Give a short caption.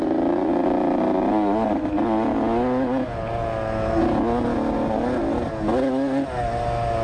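Dirt bike engine being ridden along a dirt trail, its pitch rising and falling as the throttle opens and closes, with brief drop-offs a few times.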